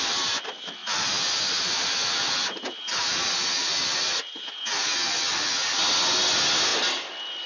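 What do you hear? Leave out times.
Milwaukee cordless disc cutter slicing lengthwise through a corrugated steel cladding sheet, in about six loud runs separated by short pauses.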